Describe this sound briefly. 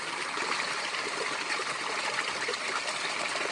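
Small waterfall splashing steadily: a continuous, even rush of falling and running water, strongest in the upper-middle range.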